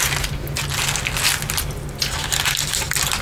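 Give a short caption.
Crunching bites and chewing of crispy fried Wingstop food close to the microphone.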